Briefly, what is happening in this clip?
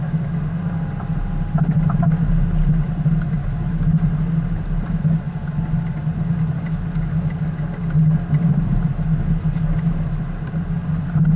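Car engine running steadily as the vehicle drives slowly across sand, a low hum with a few brief knocks and rattles from bumps along the way.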